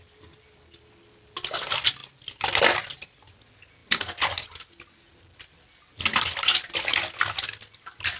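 Bath water splashing in a large metal basin in several short bursts, from a hand scooping and pouring water over a baby, with one sharper splash near the end.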